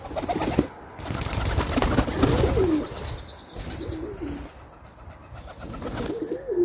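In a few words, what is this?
pigeon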